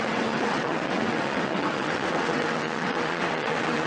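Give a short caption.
Diesel engines of several Caterpillar demolition excavators, including a CAT 352F long-reach machine, running steadily, with scattered clanks and knocks of steel and rubble being pulled down.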